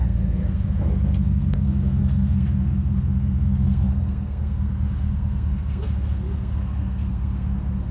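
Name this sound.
car engine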